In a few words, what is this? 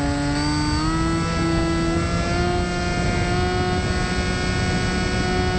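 RC plane motor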